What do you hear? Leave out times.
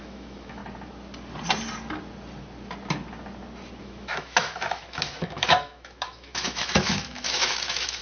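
Kitchen handling noises: a plastic bag of strawberries crinkling and rustling, mixed with scattered clicks and clinks of dishes and utensils.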